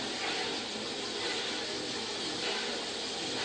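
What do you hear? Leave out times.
Steam locomotive Reno heard from inside its cab while working: a steady hiss of steam over the noise of the engine.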